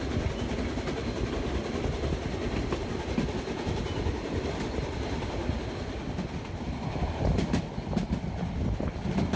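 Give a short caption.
Narrow-gauge steam train heard from an open coach platform: steady rumble and clickety-clack of the coaches' wheels on the track.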